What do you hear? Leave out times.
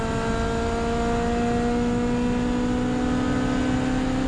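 Honda K20 four-cylinder engine in a Civic accelerating hard from a standing start, heard from inside the cabin.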